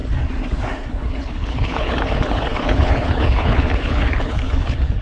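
Mountain bike ridden over a rough grassy dirt trail: tyres rolling and the bike rattling over bumps, with wind rumbling on the microphone.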